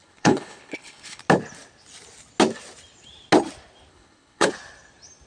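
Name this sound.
chopping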